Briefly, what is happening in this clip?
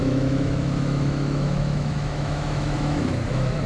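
Kawasaki Z650's 649 cc parallel-twin engine pulling at low to mid revs, its pitch rising and falling through the bends.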